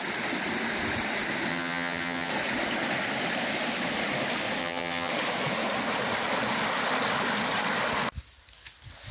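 Shallow, partly iced stream rushing over rocks and small rapids, a steady dense water noise. It cuts off abruptly about eight seconds in, leaving only faint scattered sounds.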